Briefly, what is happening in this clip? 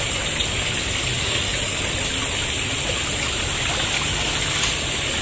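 Steady trickling, running water, with a few short splashes from a long-poled net being worked through a shallow muddy pond.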